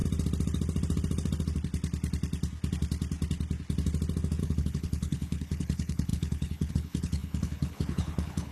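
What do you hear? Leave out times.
Honda CBR150 single-cylinder four-stroke engine, swapped into a Honda Supra 125 underbone, running steadily on the stand with a fast, even exhaust beat.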